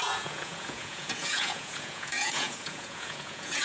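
A metal spoon stirring shredded young sweet gourd frying in oil in a frying pan: four scraping strokes against the pan, roughly a second apart, over a low steady sizzle.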